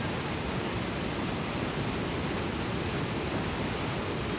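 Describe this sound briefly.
Steady rushing of turbulent whitewater pouring out below a concrete dam outlet.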